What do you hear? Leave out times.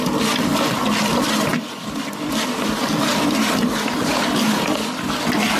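Stand mixer running, its dough hook kneading thick slime in a stainless steel bowl: a steady motor hum with repeated short knocks and slaps as the slime turns.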